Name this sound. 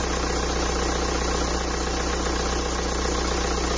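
car engine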